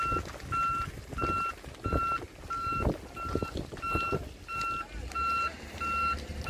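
A work vehicle's reversing alarm beeping steadily, about two beeps a second, over the crackling and popping of burning dry grass and scrub. A low rumble comes in about five seconds in.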